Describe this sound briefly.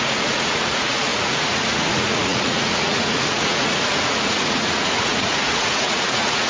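Heavy rain falling steadily: an even, unbroken hiss.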